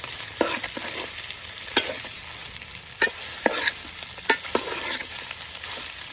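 Already boiled goat head meat frying in oil in a large metal pot with a steady sizzle, while a metal spoon stirs it, clinking and scraping against the pot every second or so.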